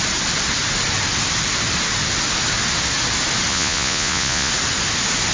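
Palovit waterfall gushing down onto rock, heard from right at its foot in the spray: a steady, even rush of water.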